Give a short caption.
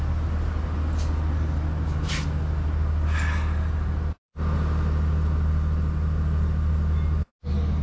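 Steady low hum and rumble of a diesel commuter train running, heard from inside the carriage.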